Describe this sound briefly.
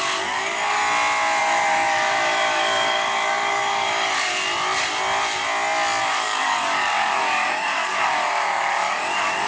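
High-speed rotary polisher with a buffing wheel loaded with brown Tripoli compound, cutting a weathered aluminium wheel.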